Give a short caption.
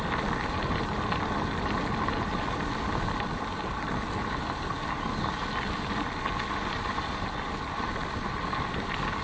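Steady wind buffeting and road rumble while riding along a paved path, picked up by an action camera's microphone through an open housing, with a faint steady whine underneath.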